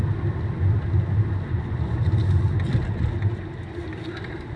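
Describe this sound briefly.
Inside a moving car's cabin.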